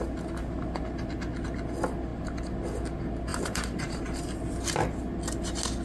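Small scissors snipping through plastic PET craft tape, a few quiet, short, separate snips, the sharpest about five seconds in.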